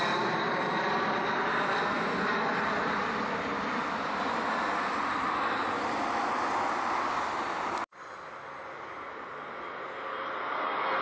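Jet engines of a Boeing 767 climbing out after takeoff: a loud, steady rush of engine noise with a thin high whine and tones that slowly sweep up and down. About three-quarters of the way through it cuts off abruptly. A quieter jet sound from a Boeing 757 lifting off then builds up.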